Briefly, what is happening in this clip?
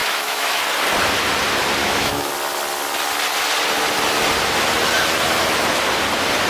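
Steady, loud wind rushing over the camera's microphones in paramotor flight, with the paramotor's engine and propeller running underneath, its note coming through faintly at times.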